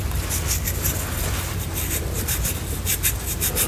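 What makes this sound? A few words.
makeup brush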